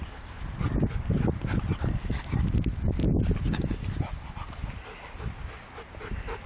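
Dogs playing together up close, a black-and-white mix, a malamute mix and a cocker spaniel, with soft whines and small dog noises. A few low thumps come between about a half and three and a half seconds in.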